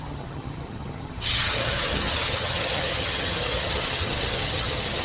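Air-fed paint spray gun hissing steadily as it sprays, starting abruptly about one and a half seconds in when the trigger is pulled.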